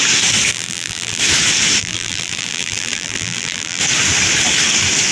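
Rain falling steadily: an even hiss of rain on the ground and surrounding surfaces.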